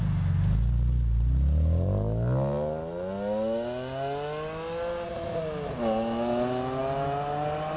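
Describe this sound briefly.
BMW E46 M3's inline-six accelerating hard away from the roadside.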